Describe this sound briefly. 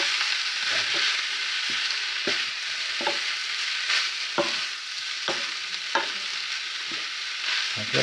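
Tripe frying in a pan with onions, smoked bacon and toasted breadcrumbs, sizzling steadily while being stirred.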